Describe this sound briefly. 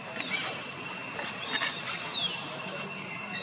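Forest ambience: a steady high-pitched insect drone with scattered short, falling bird chirps.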